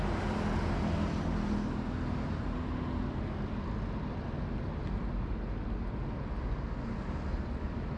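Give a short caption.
Steady road traffic on a wide city avenue: a continuous rumble of cars and buses, with passing vehicles swelling up and fading several times.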